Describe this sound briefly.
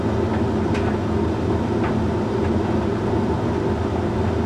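Hoover Link X Care HLX C10DRGR condenser tumble dryer running mid-cycle on a load of shirts: a steady hum from the motor and turning drum, with scattered light clicks and taps as the shirts tumble.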